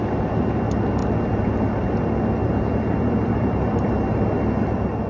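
Steady drone of aircraft cabin noise, an even rumble with a low hum, with two faint clicks a little after half a second in; it cuts off suddenly just before the end.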